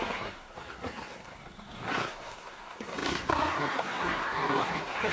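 Giant otters in the river giving harsh alarm calls at a jaguar: a few separate bursts at first, then near-continuous calling from a little past halfway.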